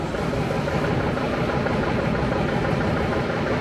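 Steady rumble of a vehicle engine running close by, over busy city street noise.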